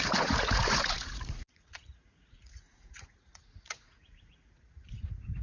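Water splashing and sloshing where a just-released bream has been dropped back in, for about a second and a half, then cutting off suddenly. A few faint clicks and taps follow.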